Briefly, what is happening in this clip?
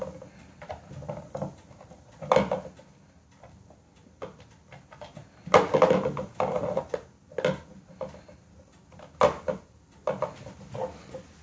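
Kittens batting balls around a plastic circular track cat toy: irregular rattling and rolling of the balls in the track, with a few sharper knocks.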